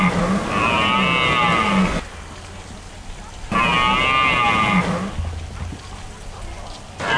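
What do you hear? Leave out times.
Red deer stag roaring during the rut.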